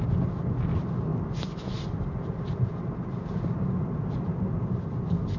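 Steady low road and tyre noise inside the cabin of a 2024 Tesla Model 3 rolling along a wet street, with a brief hiss about one and a half seconds in.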